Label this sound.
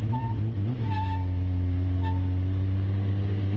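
motorcycle engine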